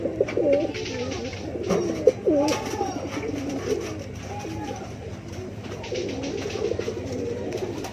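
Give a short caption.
A flock of domestic pigeons cooing continuously in low, wavering calls, with a few sharp taps among them.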